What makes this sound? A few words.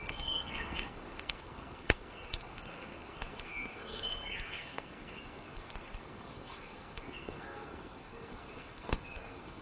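knife whittling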